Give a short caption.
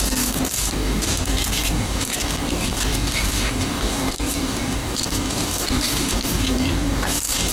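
Fingers crushing pieces of cured construction foam: crunchy, sticky crackling that comes in irregular bursts with short pauses between them.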